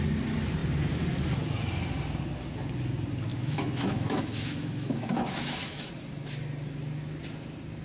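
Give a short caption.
A road vehicle's engine runs with a steady low hum over street noise.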